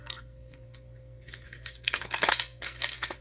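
Hard plastic toy parts clicking and scraping as a Beyblade X launcher grip is handled and fitted onto a string launcher, with a busier run of clicks a little past halfway.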